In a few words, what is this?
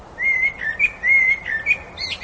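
songbird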